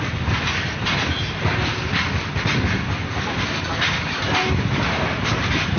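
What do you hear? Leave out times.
Freight train of covered goods wagons rolling past at close range: a steady rumble with the clickety-clack of wheels running over rail joints.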